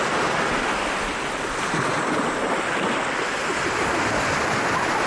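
Sea waves breaking and washing up on a beach: a steady rush of surf that swells a little now and then.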